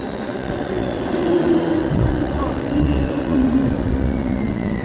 Soundscapes > Urban
Sound of tram moving near a stop in Tampere. Recorded with Apple iPhone 15.
tram, transport, streetcar